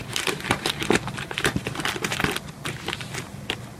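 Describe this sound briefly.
Crinkling and rustling of a tissue box's plastic opening film and the tissues as hands push something down inside.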